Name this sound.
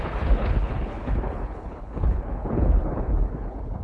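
rumble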